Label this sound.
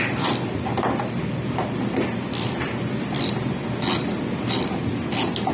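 machine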